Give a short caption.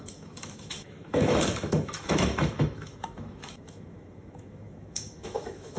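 Plastic incubator tiers and tray drawers being handled and fitted together: irregular clacks, knocks and thuds of hard plastic.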